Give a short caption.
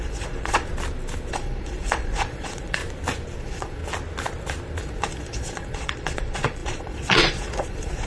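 A deck of tarot cards being shuffled by hand: a soft, steady run of quick card flicks and slides.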